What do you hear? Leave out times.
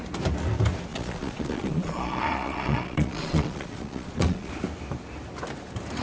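Irregular knocks, clicks and rustling from hands-on work with tools and parts.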